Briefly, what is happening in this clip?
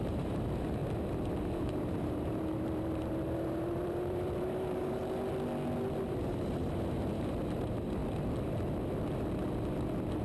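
Onboard sound of a PASS Modified race car's V8 engine at racing speed on a short oval.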